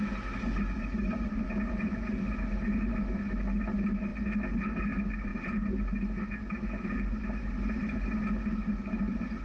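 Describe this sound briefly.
Jeep engine running at a steady pitch, with drivetrain and rough-ground noise, while driving slowly off-road.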